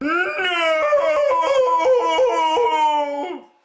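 A loud, drawn-out howling wail from a person's voice, lasting about three and a half seconds. Its pitch wavers up and down in quick steps, and it tails off near the end, like an anguished cry of protest.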